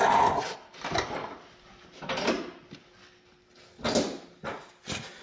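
Drawer of a metal rolling tool cart opening and closing and wrenches clanking as a 15 mm wrench is taken out: a string of separate clanks and rattles, the loudest about three and a half seconds in.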